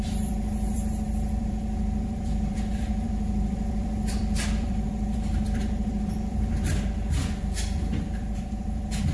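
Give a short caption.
Forklift running with a steady hum.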